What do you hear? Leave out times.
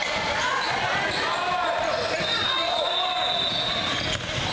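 Basketball game in a gym: overlapping voices of players and spectators throughout, a basketball dribbling on the hardwood court, and several short high-pitched squeaks.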